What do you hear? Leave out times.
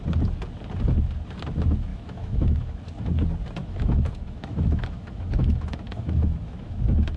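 Car driving on a rain-wet road, heard from inside the car.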